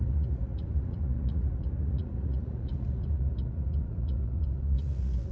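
Car engine and road noise inside the cabin, with the turn indicator ticking evenly about three times a second as it signals left for a mini roundabout. A hiss of passing air or tyre noise rises about five seconds in.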